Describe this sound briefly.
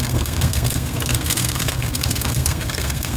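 Wood fire in an open fireplace grate crackling, with many irregular sharp snaps and pops from the burning logs over a low steady hum.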